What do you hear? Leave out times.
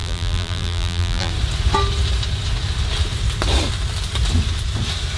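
Steak sizzling in a fry pan on a wood stove: a steady sizzle with a few light clicks now and then.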